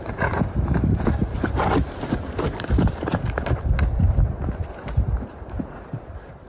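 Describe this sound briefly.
Hoofbeats of a ridden horse on a dirt and grass track, as a run of quick strikes.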